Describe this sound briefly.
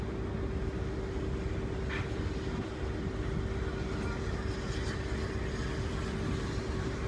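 Steam locomotive Flying Scotsman, an LNER A3, standing at a platform with steam hissing loudly and evenly.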